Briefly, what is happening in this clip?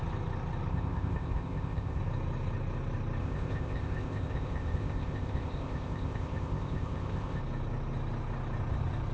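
Renault Lander 460 hook lift truck's six-cylinder diesel engine idling steadily, heard from inside the cab.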